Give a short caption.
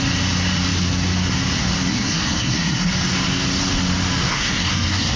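A steady low engine drone made of several even humming tones, over a hiss of outdoor background noise.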